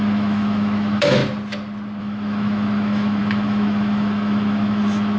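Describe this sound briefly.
A steady electrical hum runs throughout.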